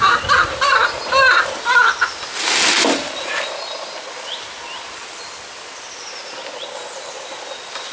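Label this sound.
chicken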